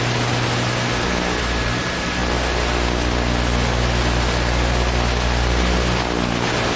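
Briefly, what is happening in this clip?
Helicopter noise: a steady, loud rushing hiss with a low drone of engine and rotor tones underneath that swells and eases slightly.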